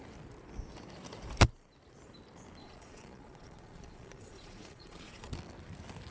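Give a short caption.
Inline skate wheels rolling over rough asphalt, a steady gritty rumble.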